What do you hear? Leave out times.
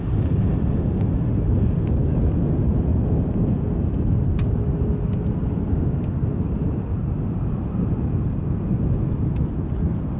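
Boeing 737-800's CFM56 jet engines rumbling as the airliner rolls down the runway, a deep steady roar that slowly fades as the aircraft moves away.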